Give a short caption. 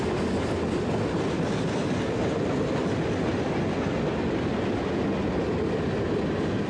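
Freight cars of a long manifest freight train rolling past steadily, wheels clacking over the rail joints.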